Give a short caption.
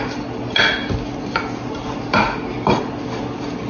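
Pastry brush spreading butter over a glass baking dish.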